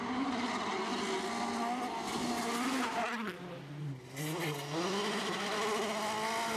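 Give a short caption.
Volkswagen Polo R WRC rally cars' turbocharged 1.6-litre four-cylinder engines revving hard, the pitch climbing and dropping through quick gear changes. The cars are heard in several separate passes.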